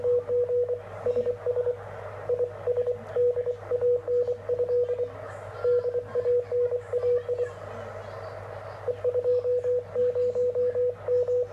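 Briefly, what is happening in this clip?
Morse code (CW) signal received on a Yaesu 2-metre transceiver.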